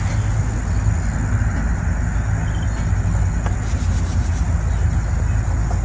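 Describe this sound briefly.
Outdoor ambience: a steady low rumble of wind on the microphone, with a thin, steady high insect trill above it.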